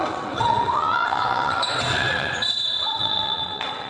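Live basketball play in a large, echoing sports hall: sneakers squeak in short high chirps on the hardwood court, the ball bounces, and players' voices call out.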